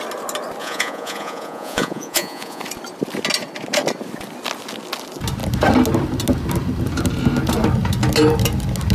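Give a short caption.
Metal parts of a sheet-steel camp stove and its stainless chimney pipe sections clinking and knocking as they are handled: scattered light metallic clinks and taps, faint overall.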